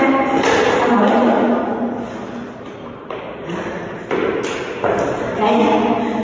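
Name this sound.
water bottle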